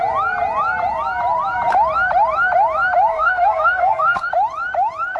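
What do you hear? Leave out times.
Police vehicle sirens on a slow-moving convoy.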